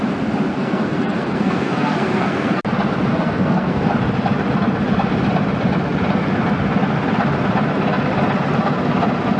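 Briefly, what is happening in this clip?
Inland cargo barge's diesel engine droning steadily as the vessel passes on the river.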